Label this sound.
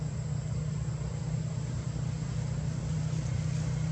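rumble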